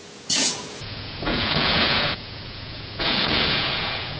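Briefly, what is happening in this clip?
Three sharp puffs of breath blown through a long thin pipe, used as a blowgun to shoot pieces of straw into a tomato.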